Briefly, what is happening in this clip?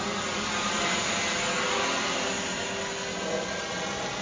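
Electric Mini Titan RC helicopter in flight: the whine of its motor and the buzz of its spinning rotor blades, swelling and shifting in pitch as it moves about overhead.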